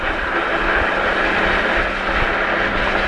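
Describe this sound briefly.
Mercedes-Benz SL65 AMG twin-turbo V12 running at highway speed, heard from inside the cabin over steady road and wind noise.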